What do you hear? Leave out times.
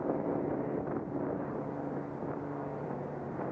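Steady drone of an engine holding several pitches, with wind rumbling on the microphone.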